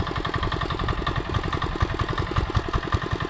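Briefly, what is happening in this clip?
Mini tractor engine running steadily at an even speed, loud and unchanging.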